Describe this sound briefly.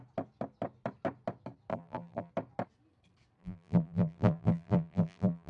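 Wooden pestle pounding red chilies and salt in a mortar.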